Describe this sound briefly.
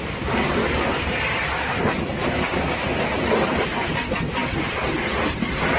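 Hot-water pressure washer lance spraying against a truck's steel bodywork and trailer frame: a steady hiss of the jet with water splattering off the metal.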